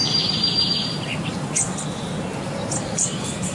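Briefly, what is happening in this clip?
A looped birdsong track.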